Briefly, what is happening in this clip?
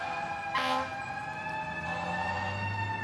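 Fire engine siren wailing.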